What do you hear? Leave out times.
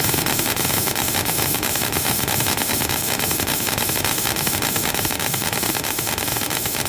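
3D galvo CO2 laser engraving machine marking the surface of tempered glass: a steady hissing noise with fine rapid crackle and a low steady hum.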